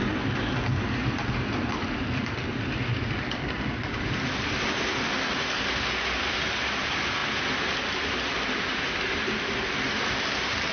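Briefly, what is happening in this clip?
Bachmann HO-scale electric model train running on its track: a steady whirring and rattling that swells and fades.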